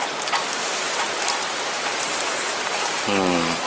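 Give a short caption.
Water drops pattering on a stream's surface: a steady hiss dotted with many small ticks.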